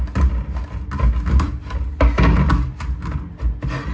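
Dry shredded kataifi dough rustling and crackling under the hands as it is pressed and gathered into a round on a plate, in a run of irregular crisp crackles.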